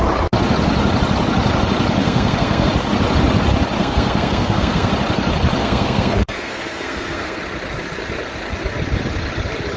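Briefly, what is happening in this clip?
Fire engines running at idle, a steady engine hum with a hiss of noise over it. The sound changes abruptly several times.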